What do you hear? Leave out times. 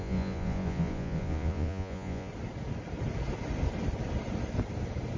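A motor vehicle's engine running steadily with a continuous low rumble.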